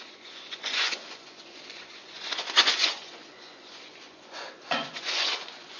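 Paper rustling and tearing as a cat bites and claws at a sheet of paper, in three short bursts about a half, two and a half and four and a half seconds in.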